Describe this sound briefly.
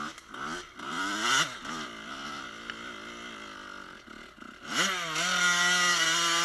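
1986 Kawasaki KX125's two-stroke single-cylinder engine ridden hard. It revs in repeated loud bursts, its pitch climbing and falling back with each burst of throttle.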